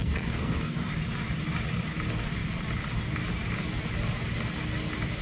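Steady hum of distant road traffic, with no distinct events.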